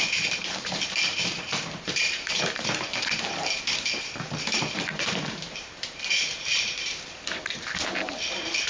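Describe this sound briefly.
Bichon Frisé puppies playing and scuffling on a hard floor: paws and claws clicking and pattering, with scattered sharp clicks.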